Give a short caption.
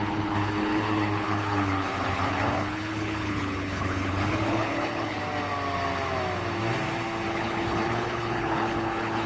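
Gas-powered ice augers' small engines running at high revs as they bore holes through river ice, more than one at a time. The engine pitch sags and climbs again several times as the bits bite into the ice and break through.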